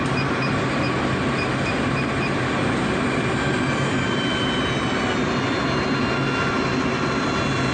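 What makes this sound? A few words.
machine hum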